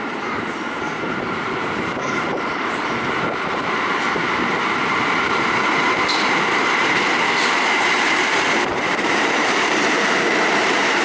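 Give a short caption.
An R160 subway train pulling into the station: a loud, steady rumble of wheels on rail.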